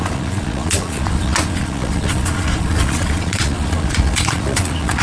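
A few light, irregular clicks and taps of plastic and film as fingers press the 35 mm film leader and the hinged film-holding flap into place inside the open back of a Fujica Auto-7 camera, over a low steady hum.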